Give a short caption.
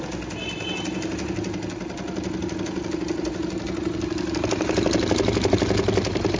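TK-335 big-hook cylinder-bed industrial sewing machine running and stitching binding tape onto a plastic sheet, a steady motor hum with a fast even stitching rhythm.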